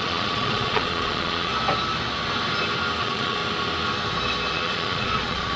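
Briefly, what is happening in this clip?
Sawmill band saw running steadily and ripping tropical hardwood planks as they are fed through.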